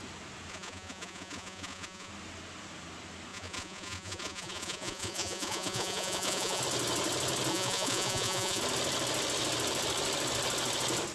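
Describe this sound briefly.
Sewing machine stitching fabric in two runs.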